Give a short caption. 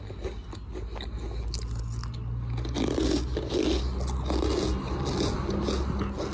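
A German Shepherd crunching and chewing a piece of jaggery.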